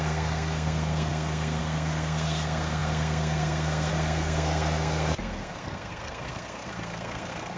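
Compact tractor engine running steadily at constant speed. About five seconds in, the sound cuts off abruptly and is replaced by a quieter engine idling.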